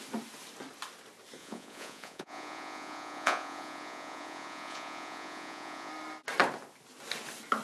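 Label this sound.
toy vacuum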